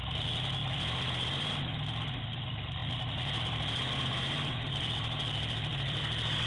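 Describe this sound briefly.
Off-road rock buggy's engine revving hard under load as it climbs a rocky slope, the pitch rising and falling again and again.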